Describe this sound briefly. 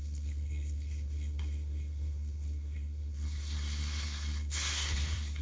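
A steady low hum.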